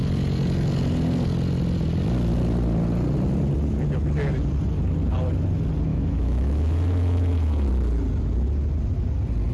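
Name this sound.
car engine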